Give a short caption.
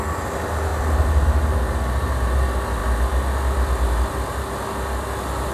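Timken-type lubricant wear tester running, its electric motor spinning the test roller in the oil bath with a steady low hum.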